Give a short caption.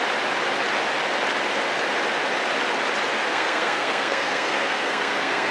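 Steady rain falling on forest foliage, an even hiss throughout.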